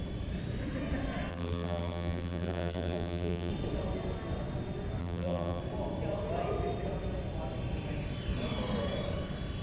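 Small electric RC helicopter (Esky Honey Bee) in flight: a steady high motor whine with rotor whir, echoing in a large hall, its tone sweeping slightly as it moves about.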